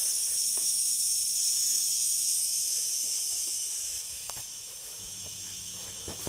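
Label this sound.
cicada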